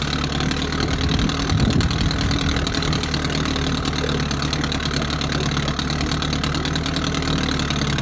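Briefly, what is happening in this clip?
1964 Johnson 40 hp two-stroke outboard motor running steadily in a test barrel, with the water churning in the barrel. It has just been serviced with a new head gasket and a renewed water pump impeller and housing.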